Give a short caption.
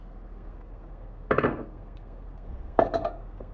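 Metal parts of an old hand plane knock and clack as it is handled and taken apart on a wooden bench. Between the knocks come long runs of rapid back-and-forth scraping and rubbing as the rusty parts are cleaned and the plane iron is worked on an oiled sharpening stone.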